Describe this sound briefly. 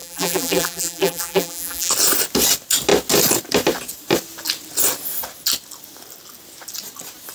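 Close-miked eating by hand, with wet chewing, lip smacks and finger sucking over a mouthful of rice and fried egg. It comes as many sharp little clicks and smacks in bursts.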